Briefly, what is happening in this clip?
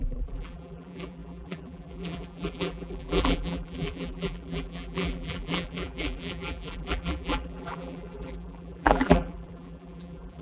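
A knife sawing through a crusty whole-wheat loaf on a wooden cutting board in quick back-and-forth strokes, in two long bouts with a pause between.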